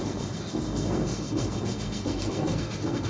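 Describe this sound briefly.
Fingers rubbing and kneading shampoo lather on a scalp, a soft, irregular wet rubbing.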